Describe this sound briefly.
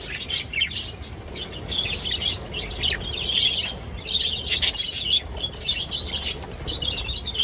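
A large flock of budgerigars chattering and warbling without a break, with wings flapping as birds fly in and land.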